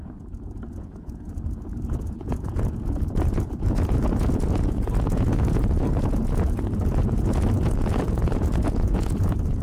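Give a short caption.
Wind buffeting the microphone, with the rattles and knocks of a mountain bike jolting down a rough off-road descent.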